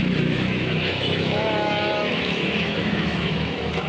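Tap water pouring and splashing onto a plastic toy refrigerator as it is scrubbed with a brush under the stream: a steady splashing hiss. A brief faint voice sounds about halfway through.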